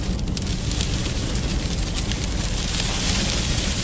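Sandstorm wind heard from inside a car: a dense, steady hiss of blowing dust and sand against the windshield over a loud low rumble of wind buffeting.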